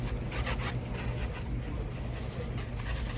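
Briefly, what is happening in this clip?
Graphite pencil scratching faintly across sketchbook paper in short sketching strokes, over a low steady hum.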